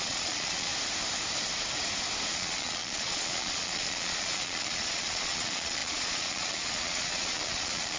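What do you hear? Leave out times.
The Keila waterfall: river water pouring over a wide rock ledge in a steady, unbroken rush that does not change.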